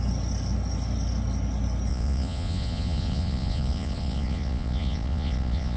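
Fidget spinner's FZ Essentials HC4 hybrid ceramic R188 bearing spinning freely under a tungsten head, a faint, steady high whir over low room hum. The bearing is running smooth and long-spinning.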